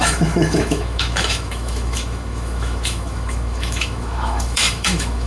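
Cutlery clinking and scraping against a plate during a meal: a few scattered light clicks, the loudest about four and a half seconds in, over a steady low hum.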